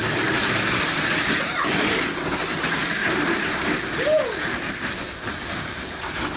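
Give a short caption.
Tamiya Mini 4WD cars racing around a multi-lane track: a steady, high-pitched whir from their small electric motors. Short calls from people's voices come in now and then.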